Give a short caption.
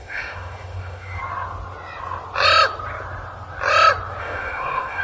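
Common ravens calling.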